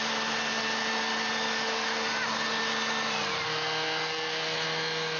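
Two handheld electric leaf blowers running together at full speed, a steady whine over a rush of air. One cuts out about three and a half seconds in, and the other winds down just before the end.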